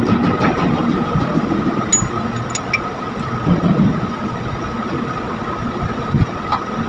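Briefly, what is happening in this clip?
An engine running steadily.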